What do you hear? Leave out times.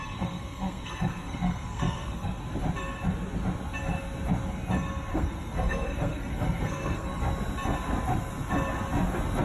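Norfolk and Western No. 475, a 4-8-0 steam locomotive, pulling into the station and running past with its train, with an even repeating beat.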